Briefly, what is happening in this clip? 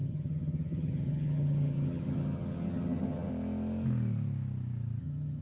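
Yamaha NMAX 155 scooter's single-cylinder four-stroke engine running through an F2racing CL Medium 1 aftermarket slip-on exhaust.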